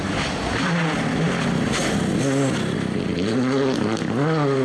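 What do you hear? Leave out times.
Ford Fiesta Rally2's engine at full throttle on a gravel stage, the revs climbing and dropping sharply several times through the bend.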